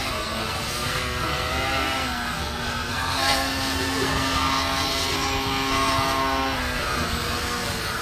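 Electric RC plane's brushless outrunner motor (Turnigy 900kv) and 11x6 propeller whining while the plane hovers nose-up, the pitch rising and falling as the throttle is worked, highest from about three and a half to six and a half seconds in. Wind rumbles on the microphone underneath.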